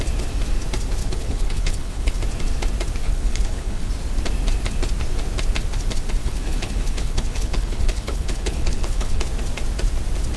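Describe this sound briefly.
Light, irregular tapping of a small brush stippling white paint onto card stock, over a low steady hum.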